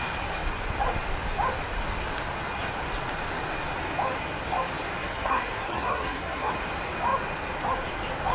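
Small birds calling over and over: thin, high chirps that drop in pitch about once or twice a second, with a row of lower chirps beneath them. Behind them runs the steady rumble of an Airbus A321's jet engines on its takeoff roll down a wet runway, growing a little louder about half a second in.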